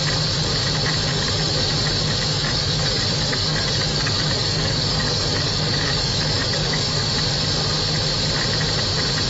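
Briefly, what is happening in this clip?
Microlight aircraft's engine and propeller running steadily at constant power, a loud low drone with a steady high-pitched whine over it and no change in pitch or level.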